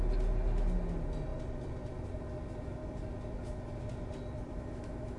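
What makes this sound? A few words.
hum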